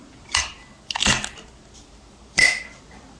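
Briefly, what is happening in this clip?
Vintage Flamidor Parisien petrol lighter being lit and put out again and again.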